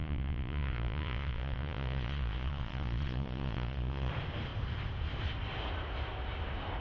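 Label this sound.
airplane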